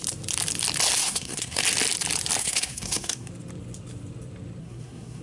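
A hockey card pack's foil wrapper crinkling as it is torn open and crumpled. The sound comes in two spells of about a second and a half each and stops about three seconds in.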